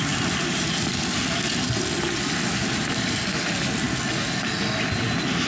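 Steady low outdoor rumble, like wind on the microphone or distant traffic, with a few faint clicks of footsteps on stone.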